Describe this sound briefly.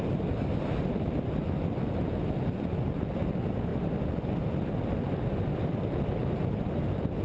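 Steady rush of wind and road noise over a hood-mounted camera on a moving car, a dense, unbroken roar with no distinct engine note.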